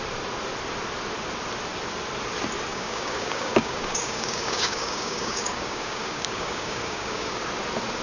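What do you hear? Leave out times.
Steady hum of a honeybee colony in an opened hive, with a few sharp knocks.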